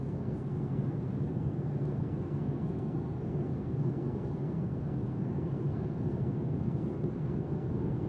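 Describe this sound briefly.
Steady cabin roar of a Boeing 787-9 airliner in flight, the low rush of engines and airflow heard from an economy seat.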